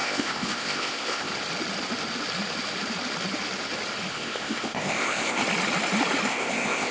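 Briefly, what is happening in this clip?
Running water of a stream: a steady rushing, in three shots cut together.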